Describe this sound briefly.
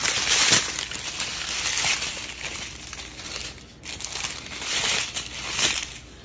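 Small plastic bags of diamond painting drills crinkling and rustling as they are handled, in uneven bursts.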